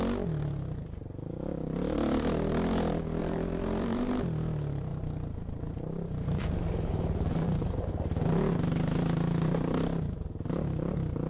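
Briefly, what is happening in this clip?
Honda off-road motorcycle engine revving up and dropping back over and over as it races along a rocky dirt trail, with stones clattering under the tyres.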